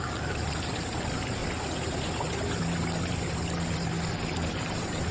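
Water pouring in a steady stream from a miniature motor-driven water pump's spout, splashing into a small steel bucket.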